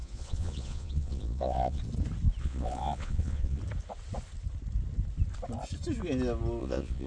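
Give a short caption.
Domestic chickens.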